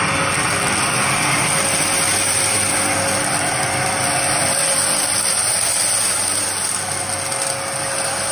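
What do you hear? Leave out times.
Upright bagless vacuum cleaner running steadily on carpet, a motor hum with a high whine.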